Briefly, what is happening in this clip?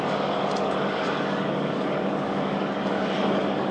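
Steady engine drone of the train hauling a Soyuz rocket on its rail transporter, with a few sharp clanks from the rail cars.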